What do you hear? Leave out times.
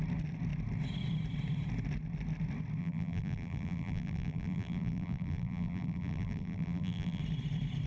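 Wind rushing over a handlebar-mounted GoPro as a road-bike race pack gets under way.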